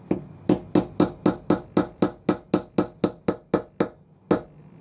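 Hammer striking a pin punch in a fast, even run of sharp metallic blows, about four a second, each with a brief ring, with a single blow just before the run and one more after it. The punch is knocking a broken tap out of a tapped hole in the buffer beam.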